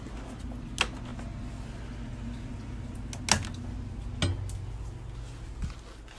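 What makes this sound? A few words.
icicle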